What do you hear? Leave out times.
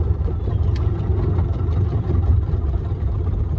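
1991 25 HP Mercury two-stroke outboard motor running just after a start, on its first run after sitting idle through the cold.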